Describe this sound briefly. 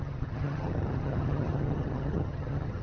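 Narrowboat's diesel engine running steadily under way, a constant low hum, with wind gusting over the microphone in swells.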